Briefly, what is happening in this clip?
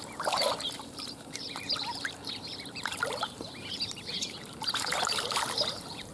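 Mallard ducklings peeping continuously in short, high calls, with a few louder, lower sounds from the brood in between.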